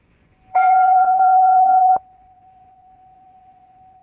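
A single struck bell-like chime rings out under a second in. About a second and a half later it drops suddenly to a faint lingering tone of the same pitch.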